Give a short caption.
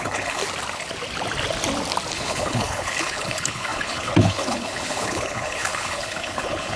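Kayak paddling: paddle strokes through still water, with dripping and splashing.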